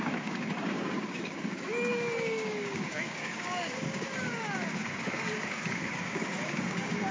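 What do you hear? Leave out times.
Ride-on miniature train running along its track: a steady rumble with irregular rattling from the cars, and short voices of passengers over it.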